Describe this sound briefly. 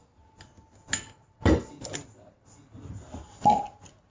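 A corkscrew being worked into the cork of a glass wine bottle: a run of scattered clicks and knocks of metal on glass and cork.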